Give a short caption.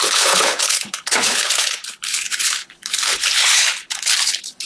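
Foil trading-card pack wrappers crinkling and rustling in uneven bursts as the packs are handled and a pack is torn open.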